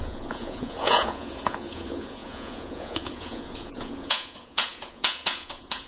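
Kitchen handling noise around a plastic mixing bowl of shredded chicken and egg: a couple of soft brushing sounds in the first second or so, then a quick run of about five sharp clicks from about four seconds in.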